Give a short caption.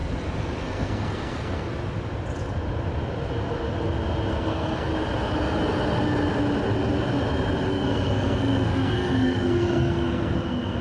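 Modern low-floor electric tram running along street tracks: steady rolling wheel-on-rail noise.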